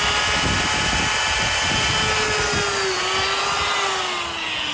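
Electric die grinder fitted with a concave eye-cutter bit, running at high speed with a steady whine; its pitch sinks gradually in the last second or so.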